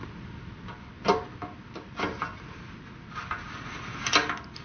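A few sharp clicks and knocks of fuel-system handling: the gas can is handled, then the fuel cap is fitted and turned onto the scooter's tank filler neck. The loudest clicks come about four seconds in.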